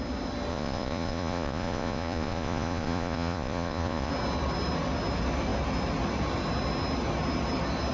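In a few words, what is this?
printing machine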